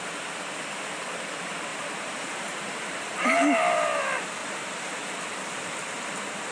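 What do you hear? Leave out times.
Steady rush of a rocky mountain creek and its small cascade.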